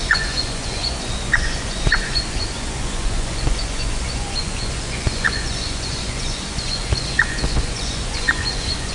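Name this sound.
woodpecker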